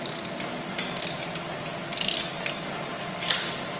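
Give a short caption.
Ratchet wrench clicking in about four short runs as it is swung back and forth on a bolt on the engine block.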